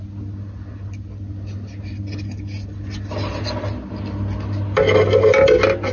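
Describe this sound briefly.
Handling noise: rubbing.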